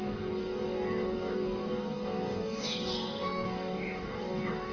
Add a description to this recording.
Into the woods, birds singing, distant noise from the La Hulpe bells and a lot of traffic drones.